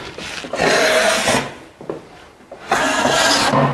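Steel drywall taping knives scraping wet joint compound, in two strokes: one about a second in, and another near the end as the blade is wiped against a smaller knife.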